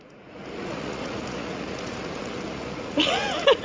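Heavy rain falling steadily on pavement and grass, a constant hiss that swells in during the first second. About three seconds in, a young child starts squealing excitedly.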